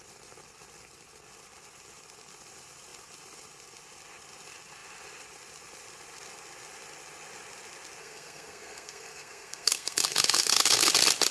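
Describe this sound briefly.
Sky Painter JL1953F Magic Show ground firework fountain spraying sparks with a steady hiss.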